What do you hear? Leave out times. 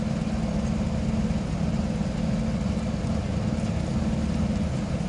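Vehicle engine idling steadily, a low even rumble.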